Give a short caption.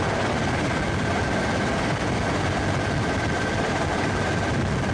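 Helicopter in flight heard from inside its cabin: a steady, loud rotor and engine noise.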